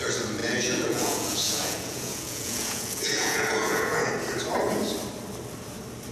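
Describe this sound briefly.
Speech: a man's voice through a public-address microphone in a hall, in two phrases with short pauses.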